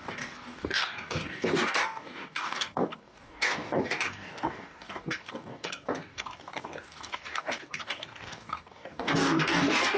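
Indistinct voices with scattered sharp clinks and knocks; the voices grow denser near the end.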